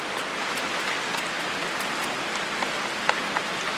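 Steady rushing hiss of water in the background, with a few faint, short wet clicks as pieces of chicken are squeezed and mixed by hand in a bowl of marinade.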